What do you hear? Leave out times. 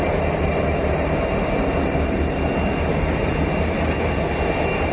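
QR National LDP-class diesel-electric locomotives running past as light engines.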